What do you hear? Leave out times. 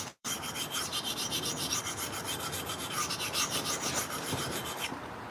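Knife blade scraped in rapid, rhythmic strokes across a coarse handheld sharpening stone (below 250 grit), setting the edge bevel from heel to tip.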